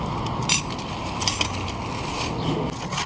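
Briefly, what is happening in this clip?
Riding an e-bike: steady wind and road noise with frequent rattling clicks from the bike.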